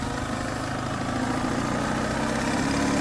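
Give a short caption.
Motorcycle engine running as the bike rides along, its pitch rising slowly as it gathers speed, over a steady rush of noise.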